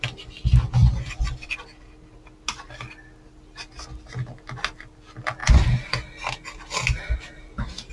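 Hands working a ribbon bow on a wooden craft plank: light rubbing and small clicks, then a few soft knocks in the second half.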